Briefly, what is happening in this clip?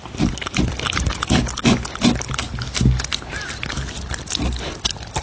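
A dog eating soft minced turkey from a wooden bowl, close to the microphone: irregular chewing, licking and smacking, with many small clicks.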